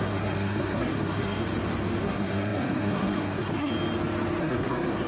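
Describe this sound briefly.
Heavy construction machinery's diesel engine running steadily, a constant low drone with no change in speed.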